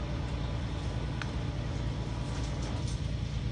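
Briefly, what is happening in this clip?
JR KiHa 120 diesel railcar running along the track, heard from inside the car as a steady low engine rumble.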